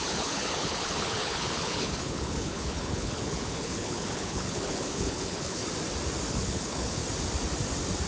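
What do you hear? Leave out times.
Steady rushing of water from a weir waterfall and a shallow river.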